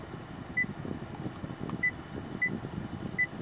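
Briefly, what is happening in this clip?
10th-generation Honda Civic touchscreen head unit giving a short, high beep for each key press on its on-screen keyboard.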